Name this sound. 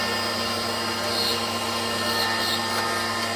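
metal lathe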